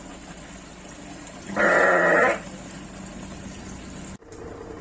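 A small livestock animal trapped at the bottom of a manhole bleats once, a single call under a second long about two seconds in.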